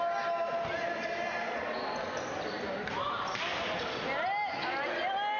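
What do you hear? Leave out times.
Volleyball rally in a gym, with the hall echoing: sharp ball contacts and sneaker squeaks on the hardwood floor. Players and spectators call out and shout several times.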